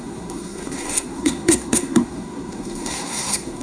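A metal spoon mixing extra flour into pancake batter in a stainless steel bowl, clinking and scraping against the bowl several times from about a second in.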